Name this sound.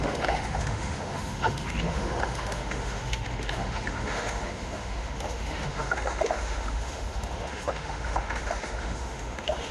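paddle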